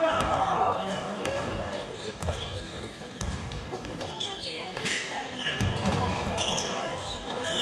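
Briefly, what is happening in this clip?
Basketball game sounds: a ball bouncing on the hardwood court with short sharp knocks, under players and benches shouting and cheering.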